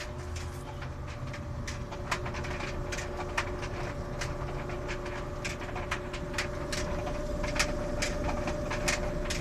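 White Westinghouse clothes dryer running with a heavy load of towels: a steady low rumble and hum from the turning drum, with irregular light clicks of a rattle. The owner puts the rattle down to a coin stuck in the drum's tumbling ribs. The drum runs on a newly fabricated rear support bearing carrier and sounds good to its owner, with no squeal.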